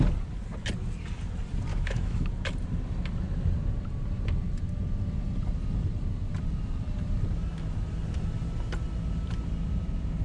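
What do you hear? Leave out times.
Car driving, heard from inside the cabin: a steady low rumble of engine and tyres, with scattered knocks and rattles as it goes over bumps and stones.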